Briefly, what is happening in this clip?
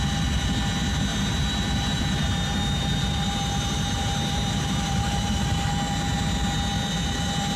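CH-47 Chinook's twin turboshaft engines and tandem rotors heard from inside the cabin: a steady high turbine and gearbox whine over a dense low rumble.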